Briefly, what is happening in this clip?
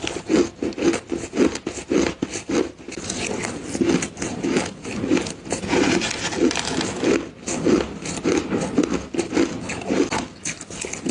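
Crushed ice being chewed close to the microphone: a dense, irregular run of crisp crunches, with a few louder crunching bursts along the way.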